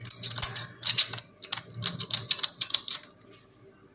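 Black pepper dispensed from a small handheld steel pepper shaker over bread cups: a quick, irregular run of small clicks and rattles that stops near the end.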